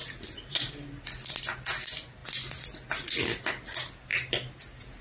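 A small cosmetics jar of eyeshadow being handled: a scattering of light clicks, taps and rustles.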